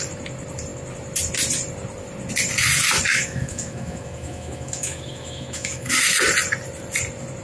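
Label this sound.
ice tray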